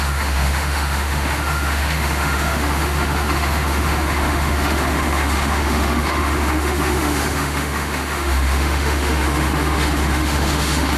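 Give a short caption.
Heavy truck-type engine idling with a steady low rumble and a knocking texture.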